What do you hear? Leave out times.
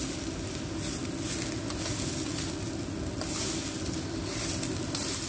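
Soaked raw rice stir-frying in oil in a wok with smashed ginger, garlic and lemongrass: steady sizzling, with frequent scrapes and clicks of a metal spatula against the pan as the rice is toasted before being cooked in stock.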